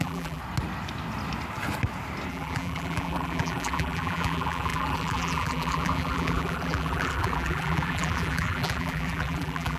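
A football juggled off the feet and legs: a steady run of short taps, about two a second, as the ball keeps bouncing off the player's boots and legs.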